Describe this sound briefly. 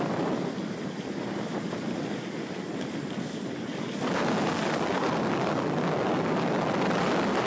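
Wind rushing over the microphone of a skier moving downhill, mixed with the hiss of skis sliding on packed snow.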